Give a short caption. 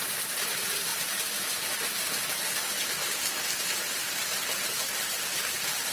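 Water falling and splashing over rock at a small, partly frozen waterfall.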